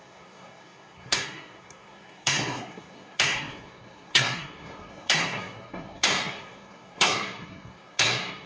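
Heavy hammer striking a steel drift set on a cylinder liner, driving the liner (sleeve) into a Nissan UD engine block. Eight sharp metallic blows about one a second, starting about a second in, each ringing briefly.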